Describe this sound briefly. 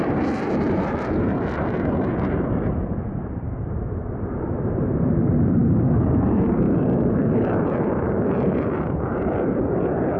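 Mitsubishi F-2 fighter's single F110 turbofan engine at high power on a low display pass: a loud, continuous rushing jet noise with a swirling, shifting tone as the aircraft moves across the sky.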